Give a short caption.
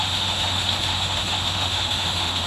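Heavy diesel engine idling steadily, an even low hum that does not change.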